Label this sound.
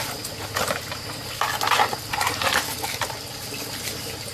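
water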